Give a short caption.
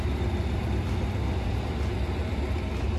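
Diesel-electric locomotive at the head of a passenger train, its engine running close by with a steady, heavy deep rumble.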